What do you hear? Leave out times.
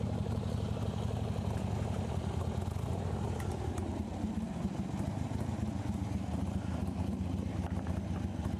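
Harley-Davidson Ironhead V-twin engine idling steadily.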